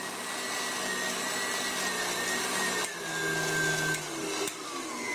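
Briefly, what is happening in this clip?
KitchenAid Artisan stand mixer running with its wire whip beating a thin egg-white batter in a glass bowl, its motor whining steadily.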